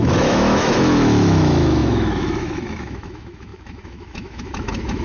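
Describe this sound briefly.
Banks twin-turbocharged hot rod engine running steadily.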